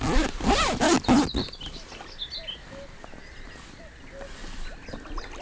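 A zip on a camouflage floating hide's fabric being pulled, a quick rasping zip lasting about a second and a half near the start, followed by faint splashing of water.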